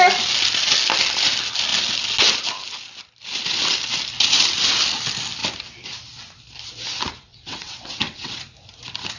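Plastic mailer packaging crinkling and rustling as a parcel is unwrapped by hand, with one sharp, loud crackle about two and a half seconds in. In the second half the rustling thins out to scattered crackles.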